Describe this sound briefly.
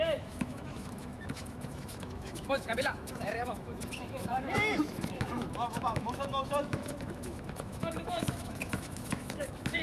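Basketball play on an outdoor hard court: a ball bouncing and players' running footsteps as irregular knocks, mixed with players shouting.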